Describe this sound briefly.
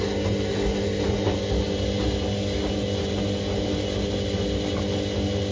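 Candy CS1292D3 front-loading washing machine turning its drum during the first rinse. After a single click.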